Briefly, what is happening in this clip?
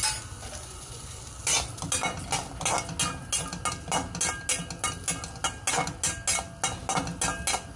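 Whole small onions sizzling quietly in hot oil in a metal kadai.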